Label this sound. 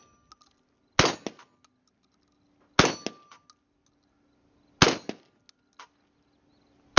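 gunshot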